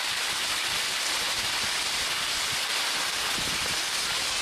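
Steady rushing hiss of skis sliding over packed snow, mixed with wind buffeting the microphone as the skier moves downhill.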